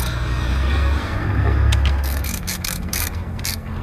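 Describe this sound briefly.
Hand ratchet with a socket extension clicking in short irregular runs as 10mm bolts are undone on an engine.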